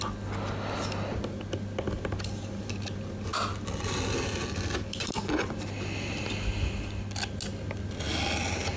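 Craft knife blade scoring lines into thin card along a steel ruler: a few short, faint scratching strokes, with light clicks and taps from the knife and ruler between them.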